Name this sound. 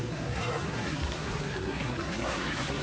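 waves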